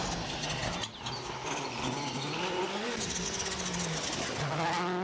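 Citroën C3 WRC rally car engine running hard on a gravel stage, its pitch rising and falling as the driver works the throttle and gears.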